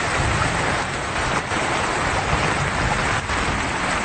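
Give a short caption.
Steady rush of muddy floodwater pouring across a road, the overflow of a waterfall swollen by heavy rain.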